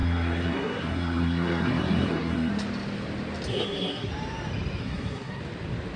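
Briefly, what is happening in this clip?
A motor vehicle's engine running and passing on the road.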